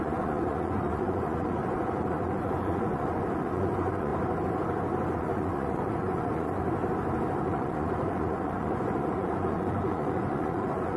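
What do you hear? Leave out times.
Whirlpool Stainwash 6.2 kg top-loading washing machine on its spin cycle, a steady mechanical drone from the drive: the sound of a faulty gearbox and two worn drum bearings.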